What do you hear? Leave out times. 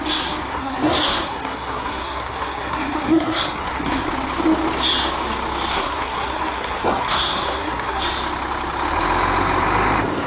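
Diesel engine of an American Eagle motorhome running steadily as the coach rolls slowly along railway flatcars.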